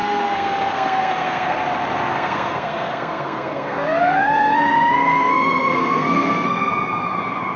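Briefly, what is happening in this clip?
Fire truck siren on a KME rearmount ladder truck responding to a call, over the truck's engine and road noise. The wail rises.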